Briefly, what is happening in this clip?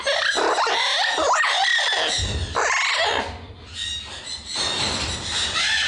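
Blue-fronted Amazon parrot vocalising: a run of squawks, squeals and speech-like chatter.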